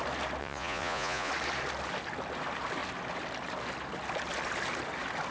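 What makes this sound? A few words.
river water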